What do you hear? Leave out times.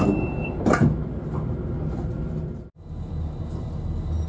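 Stadler GTW 3rd-generation train doors giving their departure warning.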